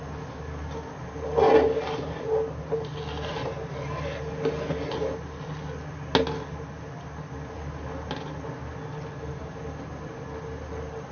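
Metal spoon stirring rice in boiling water in an aluminium pot, scraping against the pot's sides and bottom; the scraping is loudest about one and a half seconds in, with one sharp knock of metal on metal about halfway through. A steady low hum runs underneath.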